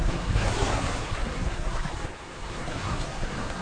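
Wind and water rushing past a 55-foot performance catamaran sailing fast under full sail, with wind buffeting the microphone. A steady low hum comes in about three seconds in.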